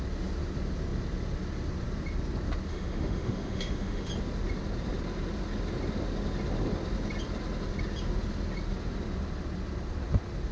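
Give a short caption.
Nissan Navara 4WD driving slowly along a rough dirt track: engine and tyre rumble with wind on the roof-mounted microphone and a few knocks from stones.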